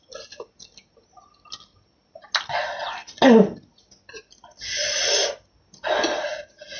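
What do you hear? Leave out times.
A person eating very spicy noodles: soft chewing clicks, with sharp hissing breaths and sniffs from the chili heat.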